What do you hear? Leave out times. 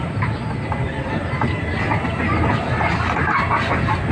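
Light, scattered metal clicks and taps of a wrench working the brass flare nut on a copper refrigerant line.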